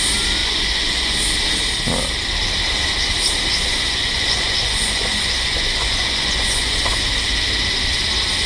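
Steady, high-pitched chirring of insects such as crickets, several held tones running on without a break, over a low rumble.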